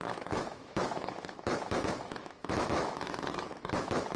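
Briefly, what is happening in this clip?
Fireworks going off: many sharp bangs in quick, irregular succession, with crackling between them.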